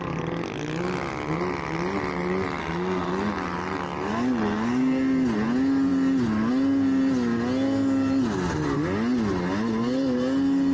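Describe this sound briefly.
Snowmobile engine working under throttle through deep powder, its pitch rising and falling again and again as the throttle is opened and eased.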